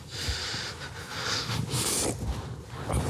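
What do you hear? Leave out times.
A man crying: ragged, wheezing sobs and gasping breaths come in waves.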